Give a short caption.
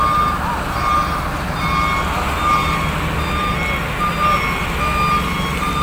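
A truck's reversing alarm beeping over and over, alternating between two pitches, over the steady low running of the diesel engine as the truck hauling a stacked semi-trailer manoeuvres.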